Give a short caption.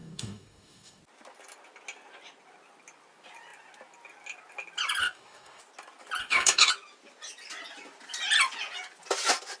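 Silicone spatula scraping out a food processor bowl.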